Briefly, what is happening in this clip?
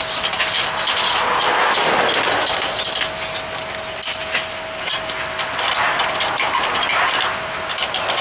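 Spanner clicking and clinking in quick runs as a rear brake caliper's mounting bolts are tightened, with a faint steady whine behind it for most of the time.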